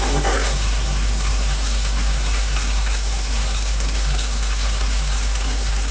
Soundscapes > Urban
Electric noise & hum of an overhead power line in the countryside; birds in the background. Le bourdonnement et le grésillement d'une ligne à haute tension, dans la campagne bourguignonne. Des oiseaux chantent dans le fond.